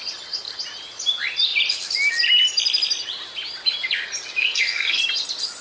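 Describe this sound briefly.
Many small songbirds chirping and singing at once, with overlapping chirps and quick rattling trills.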